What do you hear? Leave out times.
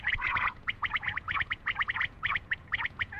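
Common quail calling in long runs of rapid, harsh, rasping notes, broken by short pauses. This is a quail call used to attract male quail.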